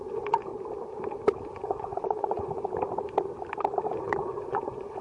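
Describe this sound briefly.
Muffled underwater noise picked up through an action camera's waterproof housing: a steady rushing, gurgling water sound with scattered sharp clicks throughout.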